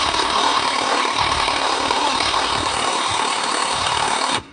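Cordless battery-powered hedge trimmer running with no load, its blades going back and forth very fast. A steady mechanical whir with a constant hum that starts suddenly and cuts off sharply near the end.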